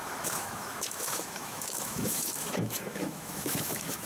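Footsteps crunching irregularly on loose gravel, with one louder knock about three seconds in.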